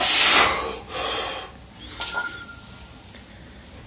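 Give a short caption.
A man breathing hard through a set of barbell back squats.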